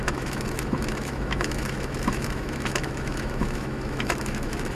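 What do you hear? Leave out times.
Car cabin noise in heavy rain: steady road and tyre noise on a wet motorway with a constant crackle of raindrops and spray hitting the windscreen while the wipers run.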